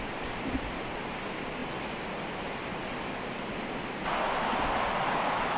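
A steady rushing noise with no clear pitch, which jumps louder and brighter about four and a half seconds in.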